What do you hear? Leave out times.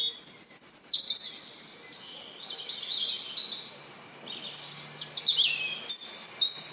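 Birds singing, short chirps and whistled calls again and again, over a steady high-pitched insect drone.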